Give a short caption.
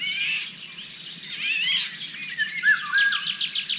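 Outdoor birdsong.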